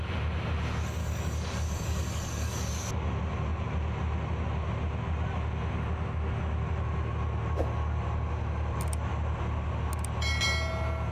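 Fishing boat's engine running steadily, a loud low drone with an even hum. A brief high-pitched tone sounds about ten seconds in.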